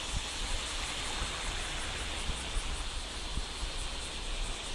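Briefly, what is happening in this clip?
A dense chorus of summer insects keeps up a steady, high, fluttering buzz.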